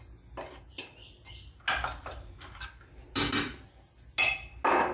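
Spoon and glass bowl clinking and knocking against the stainless steel bowl of an electric grain grinder as almonds and powdered sugar are added: several separate sharp clinks, the loudest about three and a half and five seconds in.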